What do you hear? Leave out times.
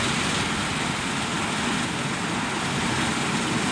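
Claas Lexion 7500 Terra Trac combine harvester threshing soybeans: engine and threshing machinery running steadily, growing louder as it approaches.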